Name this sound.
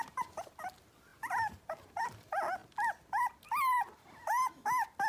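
puppy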